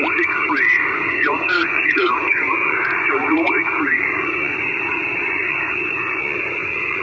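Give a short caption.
Single-sideband voice received from the QO-100 satellite through the transceiver's speaker.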